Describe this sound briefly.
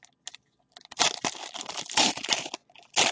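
Football trading-card pack wrappers being torn open and crinkled by hand, in repeated irregular bursts of tearing and rustling with short pauses between.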